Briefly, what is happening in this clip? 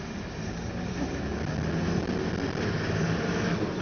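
A motor vehicle driving slowly, heard from on board.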